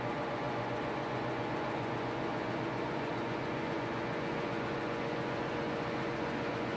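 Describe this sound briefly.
Nohab diesel locomotive's EMD two-stroke diesel engine running loud and steady, heard up close inside the engine room.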